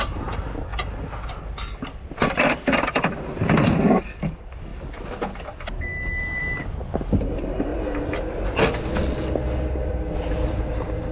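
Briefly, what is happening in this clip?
Gear knocking and clattering as it is handled in an SUV's cargo area.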